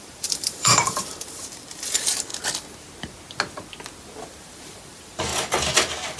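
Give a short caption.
New aluminium pistons handled and set down on a workbench: scattered light clicks and knocks.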